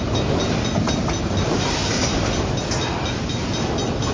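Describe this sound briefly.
Freight train of autorack cars rolling past close by: a steady rumble of wheels on rail with clickety-clack and occasional sharp clanks of wheels over rail joints.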